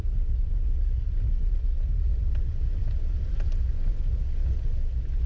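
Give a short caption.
Vehicle driving slowly through a deep flooded stretch of forest road and out onto gravel, heard from a camera on its hood as a loud, steady low rumble.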